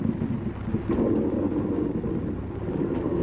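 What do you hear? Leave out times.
Yoro Railway 600 series electric train running past and on into the station platform, a loud steady rumble of wheels and running gear.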